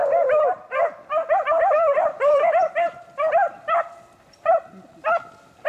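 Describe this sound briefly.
A pack of beagles baying and howling with no letup, several voices overlapping, as the hounds run a rabbit's scent trail.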